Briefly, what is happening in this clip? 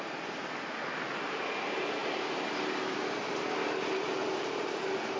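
Steady rushing outdoor background noise.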